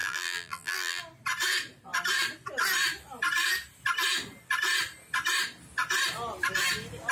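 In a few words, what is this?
guineafowl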